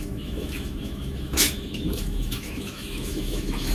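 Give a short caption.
Fingers mixing rice and prawn curry on a metal plate.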